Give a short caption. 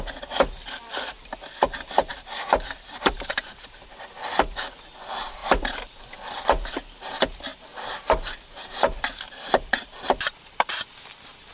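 A knife chopping and carving bamboo.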